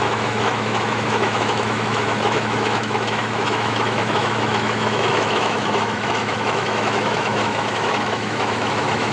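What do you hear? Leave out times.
Engine of a compact water-well drilling rig running at a steady, unchanging speed: a constant low hum under a dense mechanical clatter.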